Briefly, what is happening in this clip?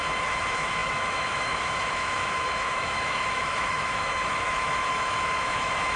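Flightline ground-support equipment running steadily: a constant engine or turbine drone with a steady high-pitched whine at two pitches over it.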